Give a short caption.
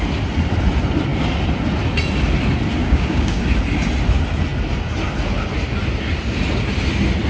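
Freight train of boxcars and flatcars rolling steadily past close by: a continuous low rumble and clatter of steel wheels on the rails.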